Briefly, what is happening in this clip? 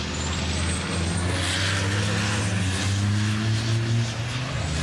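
Diesel engines of circuit racing trucks running past, their pitch rising and falling as they accelerate and lift.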